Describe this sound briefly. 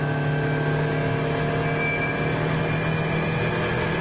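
Lotus Europa GT 1600's engine pulling hard at high revs, heard from inside the cabin.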